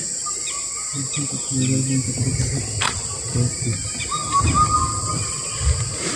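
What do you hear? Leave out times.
A tiger lapping water, soft irregular wet laps and slurps, over a steady high drone of forest insects.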